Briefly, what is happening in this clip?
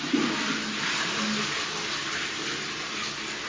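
Toilet flushing: a sudden rush of water that eases into the steady hiss of the cistern refilling.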